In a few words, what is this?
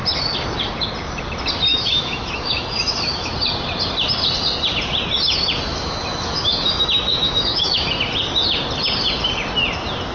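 owl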